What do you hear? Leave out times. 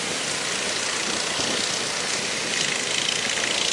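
Heavy surf breaking continuously in strong wind.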